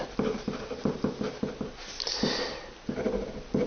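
Ballpoint pen writing on paper: a run of faint, quick pen strokes as a word is written out.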